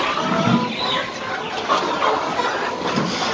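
Chickens clucking, a scatter of short calls.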